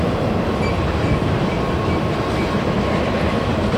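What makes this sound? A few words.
freight train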